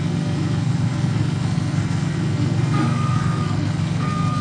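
Heavy boat-hauler truck's engine running steadily. About three seconds in its reversing alarm starts, with long beeps a little over a second apart as it backs under the boat.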